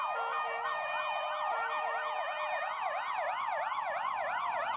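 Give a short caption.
Many ambulance sirens sounding at once as a column of ambulances drives past: fast yelps overlap slower rising-and-falling wails.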